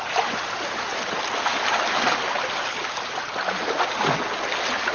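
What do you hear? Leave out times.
Ocean water lapping and splashing close by: a steady wash of moving water broken by many small splashes.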